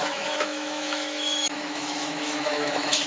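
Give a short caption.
Benchtop hollow-chisel mortiser running with a steady motor hum as its square chisel plunges repeatedly into pine, cutting a row of mortises.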